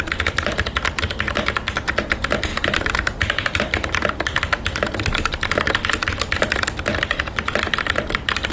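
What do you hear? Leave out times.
Continuous typing on a Keychron K6 mechanical keyboard with lubed Gateron Brown switches, lubed stock stabilizers and foam added inside its plastic case: a steady stream of key clicks and bottom-out taps.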